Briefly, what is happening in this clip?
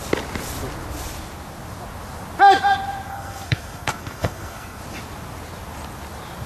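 A football being kicked and caught during goalkeeper drills: a run of sharp thuds from kicks, saves and landings on grass.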